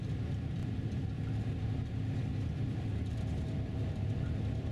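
Steady low rumble of engine and tyres heard from inside a tour coach travelling at speed on a highway.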